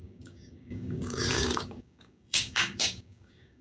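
A sip of coffee slurped from a mug for about a second, followed by three quick, sharp clicks.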